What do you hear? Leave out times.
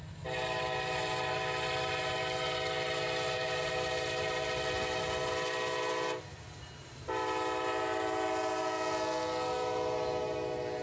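Norfolk Southern freight locomotive's air horn sounding a series of blasts.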